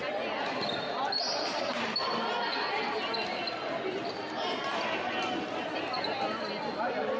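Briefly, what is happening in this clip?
Many voices chattering in a large, echoing sports hall.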